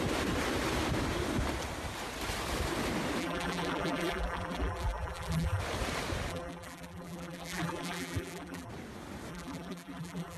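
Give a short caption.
Rough, wind-driven waves surging against a shoreline and pier pilings, with wind buffeting the microphone.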